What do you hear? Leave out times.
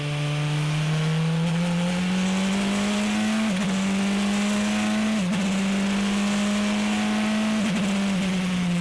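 Praga R1T race car's turbocharged four-cylinder engine at full throttle, heard from inside the cockpit.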